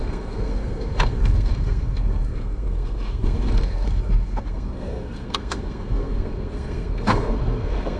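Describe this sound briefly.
Riding noise from a bicycle on an asphalt bike path: steady wind rumble on the mounted camera's microphone and tyre and frame noise.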